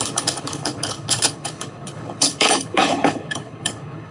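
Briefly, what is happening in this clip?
Steel square tubing, bolt and nut being handled and fitted together on a wooden workbench.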